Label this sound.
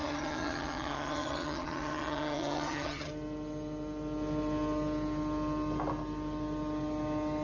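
thickness planer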